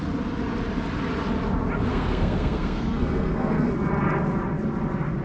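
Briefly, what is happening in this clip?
Wind buffeting the microphone in a steady low rumble.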